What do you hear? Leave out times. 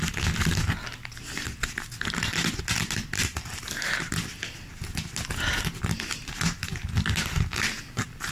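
A glossy paper advertising flyer crinkling and rustling under fingers as mashed strawberry pulp is pressed and dabbed onto it.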